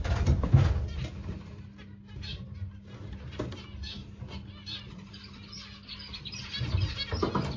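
Diamond dove's wings flapping in a wire cage, in bursts during the first second and a half and again near the end, with birds chirping in between.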